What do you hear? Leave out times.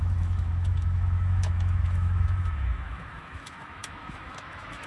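A few sharp plastic clicks as wiring connectors are plugged into a GM truck's body control module under the dash.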